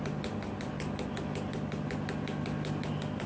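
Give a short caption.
Plastic flour sieve being tapped by hand to shake flour through into a mixing bowl.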